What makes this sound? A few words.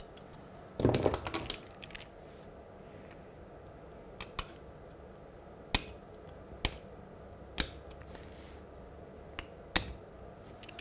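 hand tool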